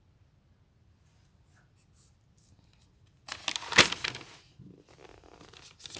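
A notebook page being turned: a loud paper rustle and flap about halfway through, followed by softer rustling for a couple of seconds.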